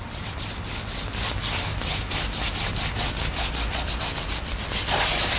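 Washi paper being brushed and rubbed down onto a lacquered tray: quick, dry, scratchy strokes, about four or five a second, loudest near the end.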